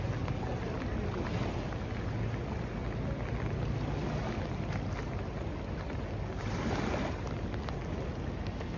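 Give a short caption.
Steady rushing of a swollen river in flood, with wind buffeting the microphone.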